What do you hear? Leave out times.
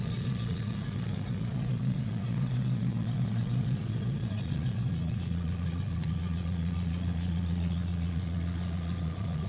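Fairmont A4-E railroad gang car's engine idling steadily, with a thin steady whine above the engine note.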